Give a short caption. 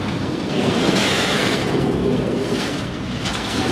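Freight train of loaded container flatcars rolling past close by: a steady rumble of steel wheels on the rails with a clickety-clack.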